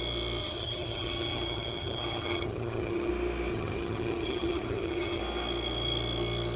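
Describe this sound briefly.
An 8-inch bench grinder running steadily with its motor hum, while a strip of spring steel held in locking pliers is ground against the wheel in repeated passes.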